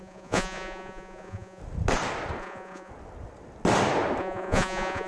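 Two Korsar-4 firecrackers of the two-bang kind going off: four sharp bangs over about four seconds, each trailing off in a short echo, the last the loudest.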